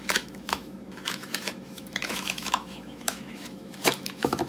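Cardboard Lost Kitties blind-box carton being handled and pulled open by hand: irregular clicks, taps and crinkles of card, a few sharper ones among them.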